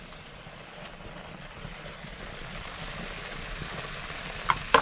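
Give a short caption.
Food sizzling in a hot pan while a metal utensil stirs and knocks against it.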